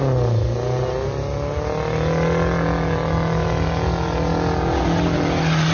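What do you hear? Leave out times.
Off-road 4x4 SUV's engine held at high revs under load as it climbs a muddy, rocky slope.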